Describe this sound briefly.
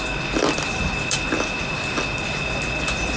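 Crispy pata (deep-fried pork knuckle) being chewed and torn apart by hand: scattered crackles and clicks from the crisp skin.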